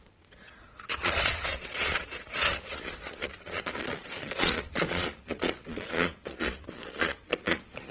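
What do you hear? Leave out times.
Thick, powdery freezer frost being scraped and broken off in chunks.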